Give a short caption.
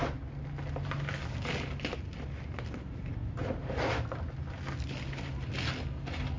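Hands scooping potting soil from a plastic basin and dropping and pressing it into a plastic flower pot.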